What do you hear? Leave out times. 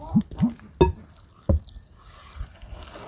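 Wooden spoon stirring a thick, oily jujube paste in a glass bowl: irregular wet squelching and smacking.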